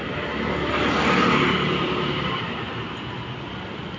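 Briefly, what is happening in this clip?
Street traffic noise.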